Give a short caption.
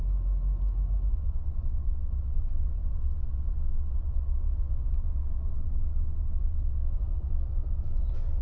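Semi-truck's diesel engine running as heard inside the cab while the truck creeps along at low speed.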